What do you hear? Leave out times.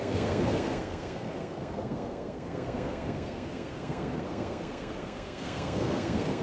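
Ocean surf.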